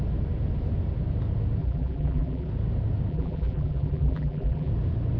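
Semi truck's diesel engine and drivetrain heard from inside the cab as it rolls slowly: a steady low drone with no change in pitch.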